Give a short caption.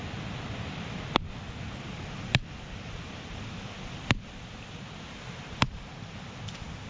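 A machete striking the shell of a husked coconut to crack it open.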